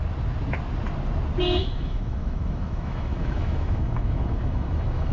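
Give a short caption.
Steady low road rumble of a moving car.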